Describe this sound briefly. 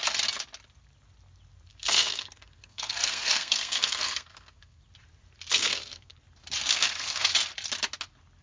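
Handfuls of sikad-sikad conch shells clatter and clink against one another and the metal wok as they are dropped in, handful after handful.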